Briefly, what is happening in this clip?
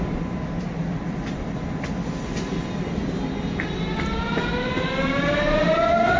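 Berlin S-Bahn electric train pulling away from the platform.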